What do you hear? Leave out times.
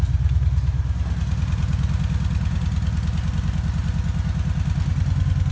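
The 1,700 cc V-twin engine of a 2014 Kawasaki Vulcan Voyager idling steadily through its stock mufflers.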